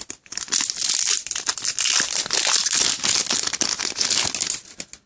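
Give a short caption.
A foil trading-card booster pack wrapper being torn open and crinkled by hand.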